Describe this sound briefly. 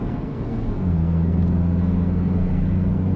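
Car engine and road noise.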